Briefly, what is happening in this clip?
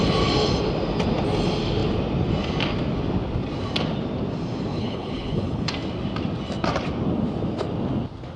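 Elevated subway train passing on the steel el structure.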